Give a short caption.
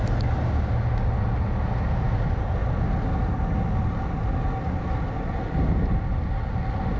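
Wind buffeting an action camera's microphone on a moving ride, over a steady whine.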